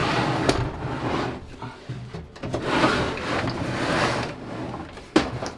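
Scraping and rubbing of parts being worked loose inside a metal server chassis, in two long stretches, with a sharp click about two-thirds of a second in and another near the end.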